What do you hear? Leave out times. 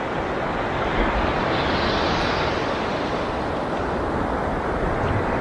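Ocean surf washing on a beach.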